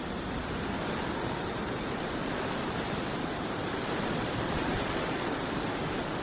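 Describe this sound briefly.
Hurricane-force wind blowing in a dense, steady rush that swells and eases slowly.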